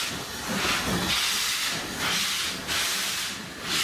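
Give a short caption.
Steam locomotive hauling a train, heard from a carriage window.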